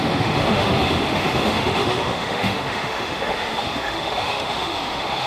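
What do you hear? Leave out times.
Long container freight train running past close by: a loud, steady rumble of wagons on the rails.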